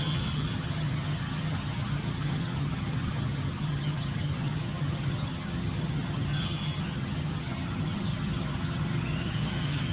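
Steady low rumble of road traffic, with a few faint, short high chirps near the start, about halfway through and near the end.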